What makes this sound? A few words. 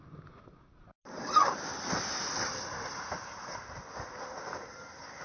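kayak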